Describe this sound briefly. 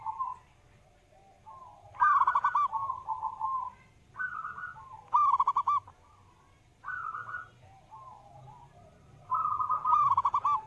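Zebra dove (perkutut) cooing.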